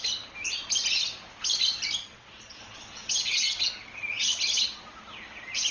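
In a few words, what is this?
bird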